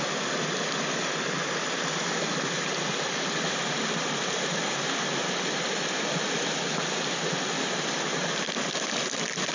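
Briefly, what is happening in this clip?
Steady rushing of a swollen creek.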